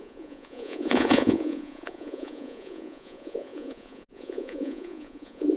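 Domestic pigeons cooing, a low continuous wavering murmur, with two sharp knocks close together about a second in.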